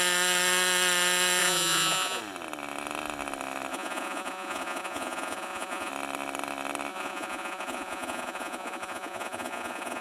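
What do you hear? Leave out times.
OS 32F ABC two-stroke glow model engine on a test stand, running at full throttle on its first run.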